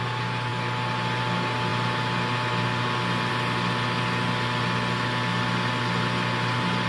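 Metal lathe running steadily at about 1,000 RPM while its cutting tool turns down the end of a 3/16-inch rivet held in a collet. The lathe's motor and drive give an even hum with a low tone that pulses at a slow, uneven beat.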